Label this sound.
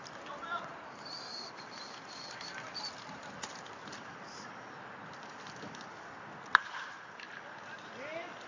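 baseball crowd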